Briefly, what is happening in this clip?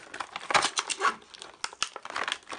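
A clear plastic blister pack being pried and peeled open by hand, crinkling and crackling in dense, irregular snaps.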